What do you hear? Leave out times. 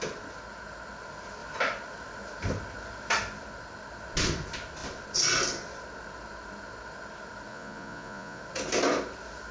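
Household kitchen sounds: about eight separate short knocks and clatters.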